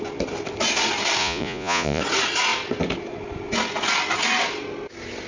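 Kitchen knife slicing a red onion on a plastic cutting board: an irregular run of crisp knife strikes on the board, with fainter strikes after a break about five seconds in.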